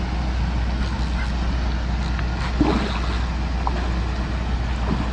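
A large hooked carp splashing at the surface once, about two and a half seconds in, over a steady low background rumble.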